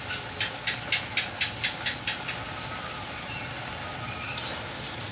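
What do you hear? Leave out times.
A slotted spatula scraping and knocking against a pan as chopped pechay (bok choy) is stirred over a faint sizzle.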